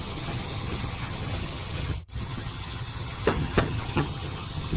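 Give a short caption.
Steady high hiss over a low hum of background machine or room noise.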